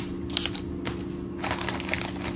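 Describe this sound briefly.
Wrapping being crinkled and handled as a piece of jewelry is unpacked: scattered soft rustles and small clicks.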